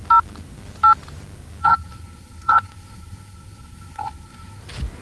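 Keys pressed on an early handheld mobile phone, each giving a short two-tone dialling beep: four evenly spaced beeps under a second apart, a fainter fifth one about four seconds in, then a click near the end.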